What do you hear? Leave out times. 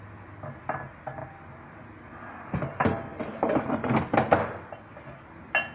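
Russell Taylors air fryer basket being handled and slid back into the fryer: a few light clinks and knocks.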